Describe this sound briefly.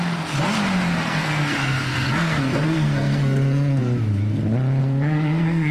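Lada rally car's four-cylinder engine driven hard on a gravel stage, its pitch repeatedly climbing and falling with throttle and gear changes.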